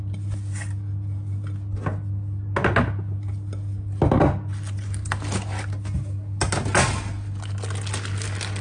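Baking paper peeled off the bottom of a freshly baked sponge cake, a crinkling, tearing rustle through the last few seconds. Before it come several knocks of a china plate and the metal cake tin as the cake is turned out, the loudest about four seconds in, over a steady low hum.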